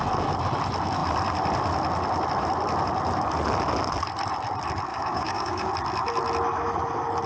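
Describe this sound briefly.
Bicycle riding noise picked up by a handlebar-mounted camera: tyres rolling on a concrete road with the rattle of the mount and bike, a steady noisy rush.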